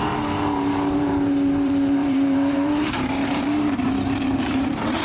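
Formula Offroad buggy's engine at high revs as it climbs a steep sand slope on paddle tyres, cutting in sharply just after the start. The note holds steady for about three seconds, then wavers up and down as the car bucks up the hill with its wheels spinning in the sand.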